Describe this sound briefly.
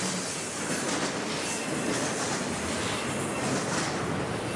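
Double-stack container well cars of a freight train passing: a steady, loud rolling rumble of steel wheels on rail, with thin high wheel squeal that comes and goes.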